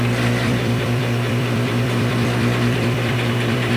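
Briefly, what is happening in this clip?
Steady low-pitched mechanical hum at one unchanging pitch, with no other events.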